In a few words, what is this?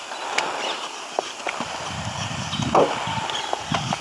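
birds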